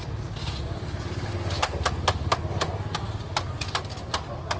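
Knife chopping rolled rice noodles (chee cheong fun) on a steel tray: quick sharp knocks, a few a second in uneven runs, starting a little under two seconds in. A steady low hum runs underneath.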